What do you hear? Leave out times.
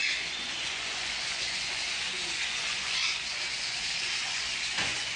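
Water from an artificial rock waterfall falling steadily and splashing into its pool, a constant rushing hiss, with a few short sharp clicks.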